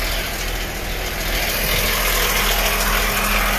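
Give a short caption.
DAF XF 460 tractor unit's PACCAR MX-13 straight-six diesel idling steadily with an even low throb.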